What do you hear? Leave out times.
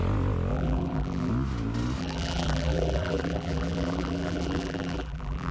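Dirt bikes racing past one after another, their engines revving up and dropping back over and over as the riders work the throttle and shift.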